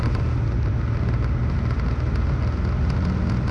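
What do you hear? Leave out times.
Motorcycle riding at a steady cruising speed: the engine running with a continuous low rumble of wind and road noise.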